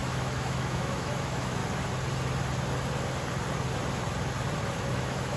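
Fast, muddy stream rushing over a low drop and past a fallen log: a steady, unbroken rush of water with a low rumble beneath.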